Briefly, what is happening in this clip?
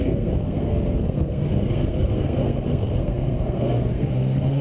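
Motorcycle engine heard from aboard the moving bike, accelerating through the gears: its pitch climbs, drops back at each gear change and climbs again, over a steady rush of wind noise.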